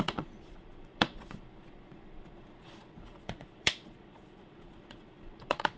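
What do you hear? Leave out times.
Plastic bottom cover of a Toshiba Satellite P55-A5200 laptop being pressed back onto the chassis, its snap clips clicking into place: about a dozen sharp clicks at uneven intervals, some in quick runs of two or three.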